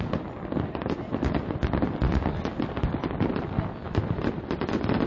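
Fireworks display: a dense run of pops and crackles from many shells bursting, mixed with deep booms, the heaviest bang a little over two seconds in.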